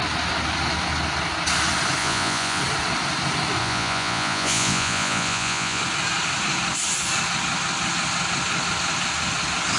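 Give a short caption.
Bus engine running as the bus moves slowly through the station.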